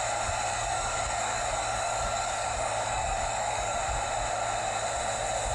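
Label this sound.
jet engine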